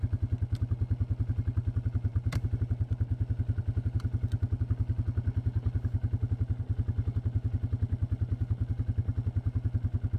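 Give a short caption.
ATV (four-wheeler) engine running at a steady, even pace while being ridden, with a few light clicks and knocks.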